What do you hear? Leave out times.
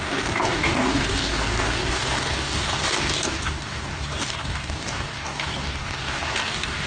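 Water trickling steadily into a clogged culvert as gloved hands pull grass and debris from its mouth.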